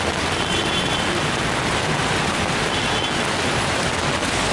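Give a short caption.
Steady rain falling on an open umbrella overhead, with the hiss of car tyres on the wet road behind it.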